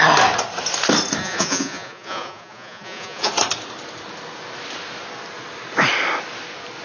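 A lifter exhales forcefully while doing cable biceps curls, once just after the start and again about five and a half seconds in. Sharp metallic clicks and clinks from the cable machine's bar and weight stack come about half a second in and around three seconds in.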